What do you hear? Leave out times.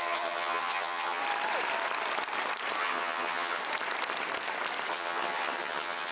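Audience applauding.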